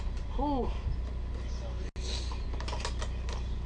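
A stack of trading cards handled and shuffled by hand, giving a few light, scattered clicks and flicks over a steady low hum.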